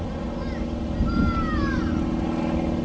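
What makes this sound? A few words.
boat motor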